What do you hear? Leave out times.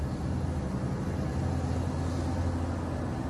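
Diesel locomotive (Tri-Rail EMD GP49PH-3) engine rumbling steadily as the train pulls out. The rumble, mixed with rolling-train noise, fades gradually as the train moves away.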